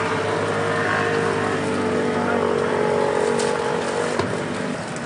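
A passing road vehicle's engine hums steadily and eases off slightly near the end, over a continuous hiss. There is a single sharp knock about four seconds in.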